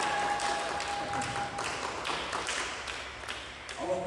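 A small group clapping hands, irregular and scattered, with one held high note for about a second and a half near the start.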